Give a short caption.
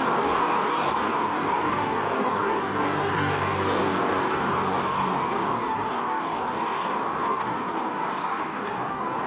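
News helicopter flying overhead at a distance, heard as a steady wash of noise blended with city traffic.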